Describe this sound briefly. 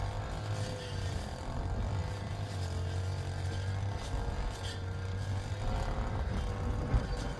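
An engine running steadily, its pitch wavering slightly up and down.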